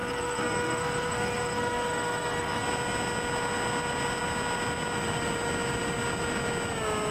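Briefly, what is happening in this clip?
Small electric RC airplane's motor and propeller heard from the onboard camera, a steady whine with a rush of wind noise.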